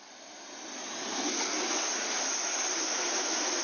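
East Midlands Railway Class 360 electric multiple unit passing close at speed. The rush of wheel and air noise builds over the first second and a half, then holds steady and loud as the carriages go by.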